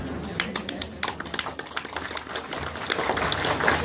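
Audience clapping: scattered, uneven claps from about half a second in, thickening into applause near the end.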